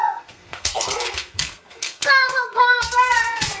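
Bubble wrap popping in quick, irregular snaps under a child's running feet. From about halfway through, a child's high voice sings out over the pops.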